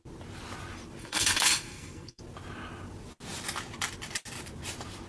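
Handling noise from fly tying by hand: one short, loud, scratchy rustle about one and a half seconds in, then a few faint clicks and small rustles.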